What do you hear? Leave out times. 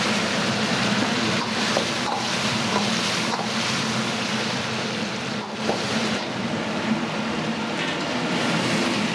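Steady roar of a restaurant kitchen's gas wok burners and exhaust hood.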